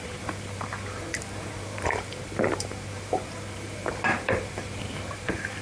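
Close-up eating sounds: mouth smacks, chewing and swallowing with fingers working through food on a steel plate, as separate short clicks and smacks, the loudest pair about four seconds in.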